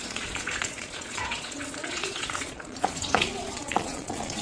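A tadka of curry leaves, a dried red chilli, mustard seeds, cumin and urad dal sizzling and crackling in hot oil in a kadai. Near the end a wooden spatula stirs it, with a few sharp clicks.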